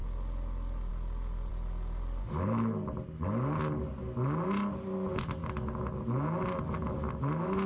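2022 Ford F-150 Raptor's twin-turbo 3.5-litre V6 exhaust in Sport Mode, heard from the dual tailpipes. It idles steadily, then from about two and a half seconds in it is revved repeatedly, about once a second, each rev rising and falling in pitch.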